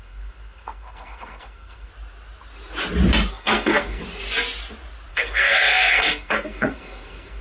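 Hand tools handled on an MDF board: a few knocks and clicks as a rule and square are set down, then a scraping slide as a spirit level is pushed across the board, followed by a few light knocks.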